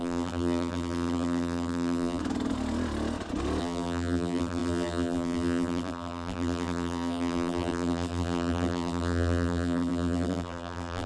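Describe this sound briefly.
Motorcycle engine under way, its note falling away and climbing again several times as the throttle is rolled on and off, over a steady rushing noise.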